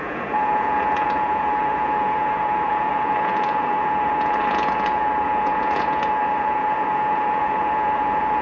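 EAS two-tone attention signal (853 and 960 Hz sounding together) over AM radio static, from a Sangean weather radio's speaker tuned to AM 560, starting about half a second in and holding steady. Near the end it switches to the single 1050 Hz weather-radio warning tone, heralding a relayed tornado warning.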